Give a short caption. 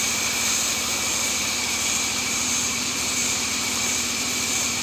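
Vertical band saw running steadily as teak boards are fed through the blade: a continuous motor hum with a high whine from the cutting.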